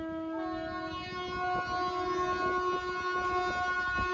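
Train horn held in one long, steady blast, its pitch stepping up slightly about half a second in, over the rumble and knocking of a passing train.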